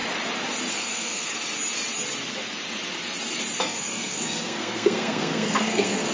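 Welding on car exhaust piping: a crackling sizzle that comes in spells of a second or so, stopping and restarting several times, with a few sharp ticks.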